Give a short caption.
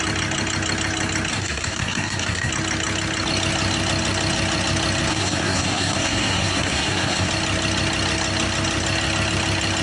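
Ford diesel engine idling with a loosened injector being readjusted to cure a misfire.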